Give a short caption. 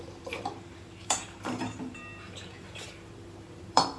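Kitchen clatter: a few sharp knocks and clinks of utensils and dishware being handled.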